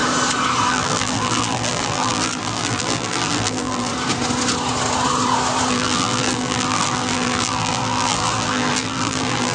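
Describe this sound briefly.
Portland 12-amp electric leaf blower/vacuum/mulcher running in vacuum mode: a steady motor hum and rushing air, with a scatter of crackling clicks as dry leaves are sucked up the tube and through the impeller.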